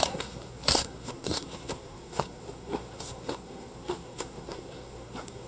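Close-up chewing of a crisp napa cabbage leaf wrapped around gwamegi: a run of crunches about two a second, loudest about half a second in and fainter toward the end.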